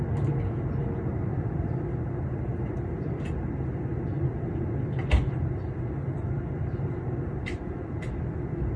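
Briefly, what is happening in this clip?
Steady low rumble of distant traffic.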